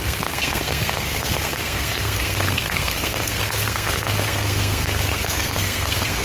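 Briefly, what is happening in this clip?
Steady rain falling, a constant hiss with many small drop ticks, over a low hum.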